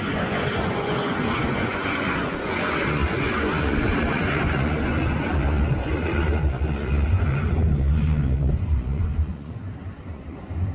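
Bombardier CRJ-900 regional jet's two rear-mounted turbofans at takeoff thrust as it climbs away after lift-off: a loud, rough rumble. The rumble swells deepest about seven seconds in, then drops off near the end as the jet pulls away.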